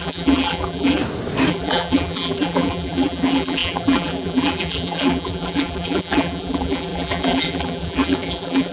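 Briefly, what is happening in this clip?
Chopsticks and spoons clicking and tapping against bowls and plates at irregular moments, with chewing in between.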